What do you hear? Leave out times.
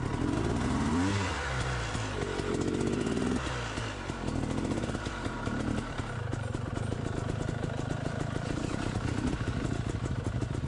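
Dirt bike engine running on a trail, revved up and down repeatedly as the throttle is worked, its pitch rising and falling several times.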